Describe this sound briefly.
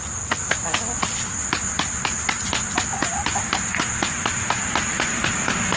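Hens clucking softly while pecking at yellow jacket nest comb.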